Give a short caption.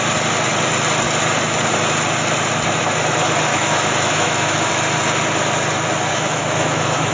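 Small 6.5 hp engine running steadily, driving a 3-in-1 feed machine set up as a grinding mill while material is fed by hand into its hopper.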